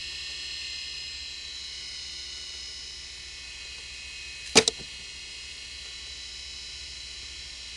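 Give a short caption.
Small electric motor and rotor of a toy remote-control helicopter running with a steady high-pitched whine.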